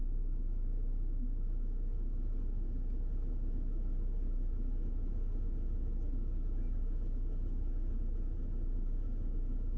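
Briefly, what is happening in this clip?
City bus driving along a road, its engine and tyres making a steady low rumble heard from inside the bus.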